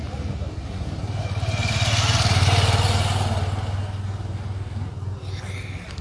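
A motor vehicle's engine passing close by: a low, pulsing engine sound that grows louder to a peak about two and a half seconds in, then fades away.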